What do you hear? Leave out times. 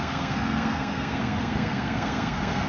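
Hydraulic excavator's diesel engine running steadily, an even hum that holds the same pitch throughout.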